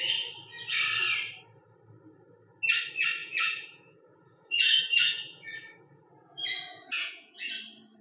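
Ringneck parakeets giving harsh, screechy squawks in short bursts, several in quick pairs or threes, with pauses between them.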